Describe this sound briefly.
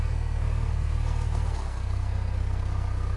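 JCB 3DX backhoe loader's diesel engine running steadily as the machine moves slowly, its low hum stepping up and down in level a few times.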